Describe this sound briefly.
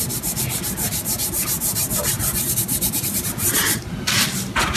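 Hand and fingertips rubbing soft chalk pastel into paper in quick back-and-forth strokes, a dry scratchy swish.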